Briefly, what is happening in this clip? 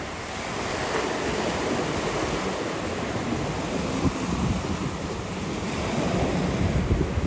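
Wind buffeting the microphone over rushing, splashing sea water, as from a jet ski riding across the sea.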